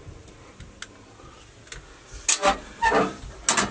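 A few light clicks, then a run of louder rubbing and knocking in the second half as hands move the hinged metal cover of a breaker panel and its wooden cabinet door.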